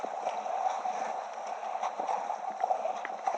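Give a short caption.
Whitewater rapids rushing and splashing around a kayak.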